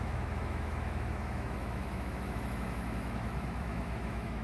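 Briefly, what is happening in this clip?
Diesel engine of a truck-mounted Hiab crane running steadily, driving the crane's hydraulic pump while it handles a load.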